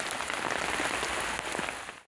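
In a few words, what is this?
rain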